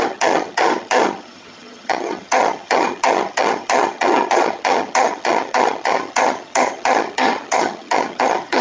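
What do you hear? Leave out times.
A steel screwdriver shank drawn in quick, even strokes along the edge of a paint-scraper blade clamped in a vise, burnishing the edge over into a cutting burr.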